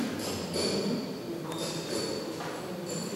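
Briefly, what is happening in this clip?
Indistinct murmur of visitors' voices echoing in a large stone church, with a few sharp knocks and faint high ringing tones.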